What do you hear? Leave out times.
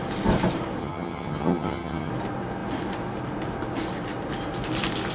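Baseball trading cards being handled and flipped through.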